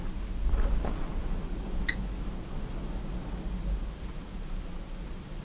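Low steady electrical hum and room noise, with a brief faint high blip about halfway through.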